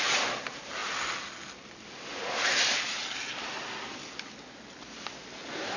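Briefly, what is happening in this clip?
Rustling and handling noise from the camera and clothing moving around inside a car cabin, in several swells, with a few faint clicks.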